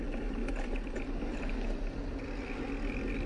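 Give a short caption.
Steady rushing road and wind noise of a bicycle ride, picked up by a GoPro Hero5 Black's microphone, with a strong low rumble that never lets up.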